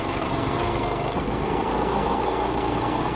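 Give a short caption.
Go-kart's small petrol engine running hard through a lap, its pitch rising and falling over and over as the kart speeds up and slows for corners.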